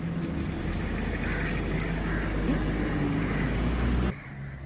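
A vehicle engine running steadily, which cuts off abruptly about four seconds in.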